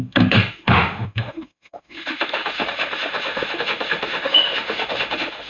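A few knocks as a plastic shaker bottle of pre-workout drink is handled, then the bottle being shaken hard for about three and a half seconds, its contents rattling and sloshing rapidly.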